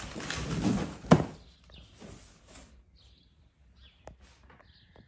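Cardboard scraping and rustling as a boxed coffee machine is pulled up out of a shipping carton, with one sharp knock about a second in; after that it goes much quieter, with a few faint clicks.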